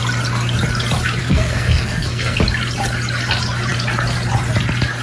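Steady whirr of a running tower fan, with faint scattered clicks and rustles as a goat kid is petted and moves against a hand and blanket.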